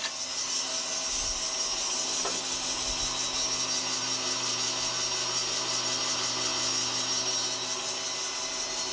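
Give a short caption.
Bandsaw running and ripping a red oak board lengthwise along the fence, a steady cutting noise.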